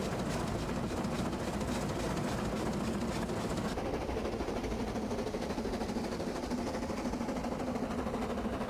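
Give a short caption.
Narrow-gauge steam locomotive working a train, its exhaust beating in a rapid, steady chuff, heard close from the side of the cab.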